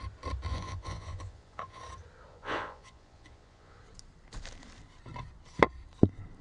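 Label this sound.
chisel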